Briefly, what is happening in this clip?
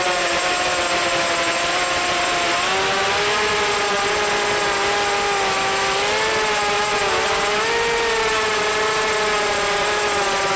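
Electric motors and propellers of an FPV drone heard from its on-board camera.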